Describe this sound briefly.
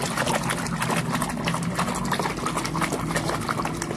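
Water sloshing and splashing in a plastic basin of soapy water as a hand scrubs a toy jet under the surface.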